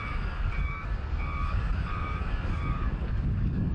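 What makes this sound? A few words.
reversing alarm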